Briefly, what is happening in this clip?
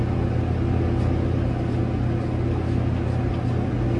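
A steady low mechanical hum, like a room fan or air conditioner, with a few faint scraping strokes of a cartridge razor drawn over a lathered scalp.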